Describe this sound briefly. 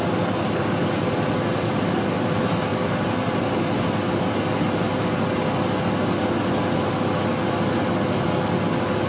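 Steady interior hum of a 2006 Orion VII transit bus with its Cummins ISL diesel idling, mixed with ventilation fan noise and a constant low whine.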